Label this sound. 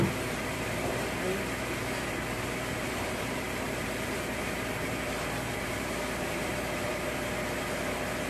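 engine block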